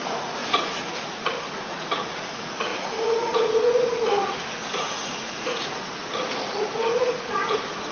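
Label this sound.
footsteps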